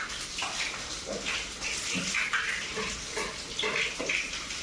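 Water running in a thin stream from a wall tap and splashing onto a wet dog's coat and the tiled floor, with irregular splashes as hands rub the dog; the tap's flow is low because the water tank is running dry.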